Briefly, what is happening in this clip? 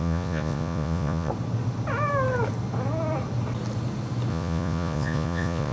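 Sleeping boxer dog whimpering in her sleep.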